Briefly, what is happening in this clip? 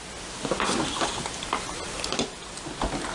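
Plastic water bottles crinkling and clicking irregularly as they are handled, with bedding rustling.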